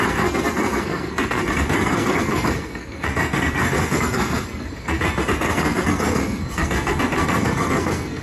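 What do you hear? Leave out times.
Freight cars rolling past: tank cars, gondolas and empty intermodal well cars, their steel wheels clattering over the rail joints in a steady rhythm.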